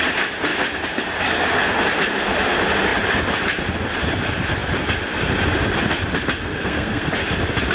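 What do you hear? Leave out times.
Passenger coach of a diesel-hauled train running at speed, heard from inside: a steady rumble of wheels on rail with repeated clickety-clack as the wheels pass over rail joints.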